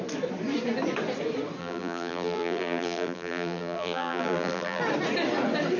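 Several voices talking at once in a large room, with no single speaker clear; a louder, higher-pitched voice joins about three and a half seconds in.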